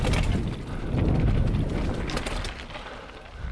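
Mountain bike rolling fast down a dirt singletrack, heard through a GoPro Hero3: wind buffeting the camera's microphone and tyre rumble, with sharp rattles from the bike over the trail a few times.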